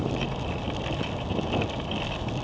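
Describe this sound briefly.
Steady ride noise from a bicycle rolling along a paved bike path: tyres on the pavement and wind on the bike-mounted microphone, with street traffic behind it.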